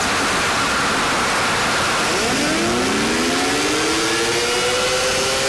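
Very loud, distorted static noise of a mock emergency-alert alarm. About two seconds in, a siren starts winding up under the static, its pitch rising and then levelling off into a steady held tone.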